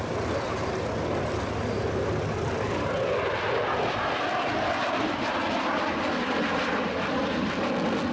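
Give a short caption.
Single Pratt & Whitney F100 turbofan of an F-16AM Fighting Falcon, loud and continuous as the jet flies display manoeuvres, its pitch and level drifting as it moves across the sky.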